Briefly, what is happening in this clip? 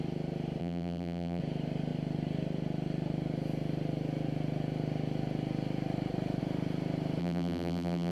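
A 48-inch Sweepster walk-behind power sweeper's 5.5 hp Honda single-cylinder engine running steadily, growing louder throughout as the machine moves closer.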